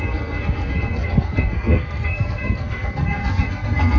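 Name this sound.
steam locomotive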